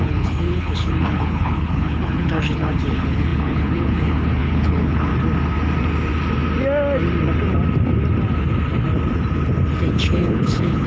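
Engine running steadily with a constant low hum, its pitch wavering slightly.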